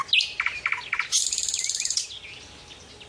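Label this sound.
bird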